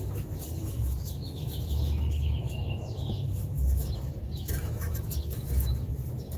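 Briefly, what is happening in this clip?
A hand fumbling behind exhaust parts at an oxygen sensor's plastic connector clip, with light scattered rubbing and clicks over a steady low rumble. Faint birds chirp in the background.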